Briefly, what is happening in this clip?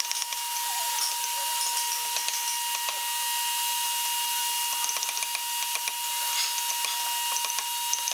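Wood-carving chisel being struck by a wooden mallet in repeated quick light taps, cutting into a hardwood relief panel. A steady high-pitched whine sounds underneath.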